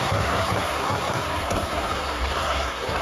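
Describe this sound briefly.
Model high-speed train running fast past along the layout track: a continuous rattle of wheels over the rails that slowly fades as it moves away.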